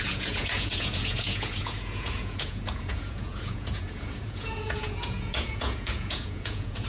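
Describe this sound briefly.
Hands rubbing aftershave balm into freshly shaved skin of the face and neck, a soft skin-on-skin rubbing.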